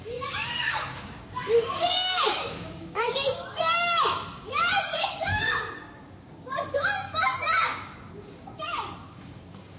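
A young child's voice calling out in high-pitched, drawn-out shouts, one phrase after another, tailing off near the end.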